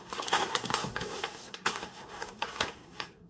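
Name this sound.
baking paper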